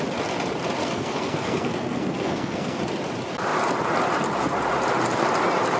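Hail and rain pelting down in a dense, steady clatter. About three seconds in it turns brighter and a little louder as hail hits a corrugated metal awning.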